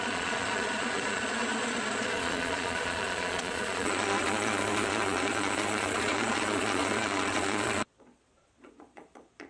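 Metal lathe running with its steady gear whine, an insert tool taking light turning cuts on a split-ring part held on a super-glued arbor. The running stops suddenly near the end, followed by a few light taps as the part is handled.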